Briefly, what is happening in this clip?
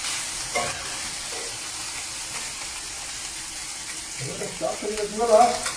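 Tender-wheat risotto sizzling on a hot, heavy enamelled plancha as metal spatulas stir and scrape it, with a steady hiss and a few clicks of the spatulas on the plate.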